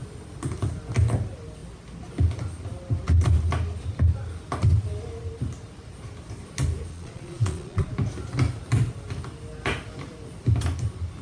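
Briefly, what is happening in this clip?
Irregular clicks, taps and soft low thumps of hands pressing a washing machine's rubber door boot back onto the rim of the front opening.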